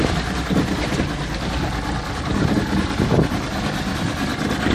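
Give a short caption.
Mercury outboard motor running steadily under wind rumble on the microphone, with a few brief knocks of handling.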